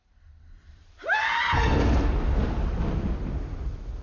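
A short scream that slides up and then down in pitch, about a second in, running straight into a loud, deep rumbling boom that slowly fades: a horror-film scare sting.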